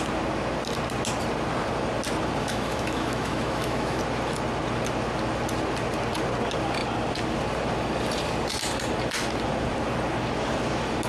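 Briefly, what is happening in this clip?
Scattered small clicks and taps of fingers and tweezers handling a white unibody MacBook's internal parts and connectors during reassembly.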